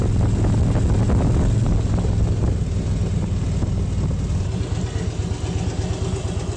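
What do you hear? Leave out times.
Touring motorcycle engine running under way, with a steady low rumble and wind noise on the rider's microphone.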